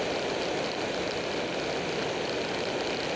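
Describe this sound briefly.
Buell 1125R motorcycle's 1125 cc V-twin engine running at a steady cruise, mixed with wind rush and tyre noise, heard from a camera mounted on the bike.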